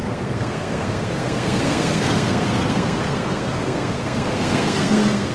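Choppy sea waves washing, with wind blowing, swelling a little and easing over a few seconds.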